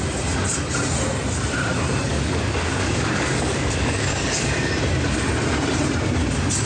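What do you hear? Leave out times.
Freight train rolling steadily past: a continuous rumble of steel wheels on the rails, with scattered sharp clicks and brief squeaks from the wheels.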